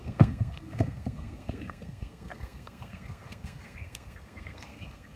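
Horse's hooves thudding on a sand arena in an even trot rhythm, about one and a half beats a second. The beats stop about one and a half seconds in as the horse halts and stands.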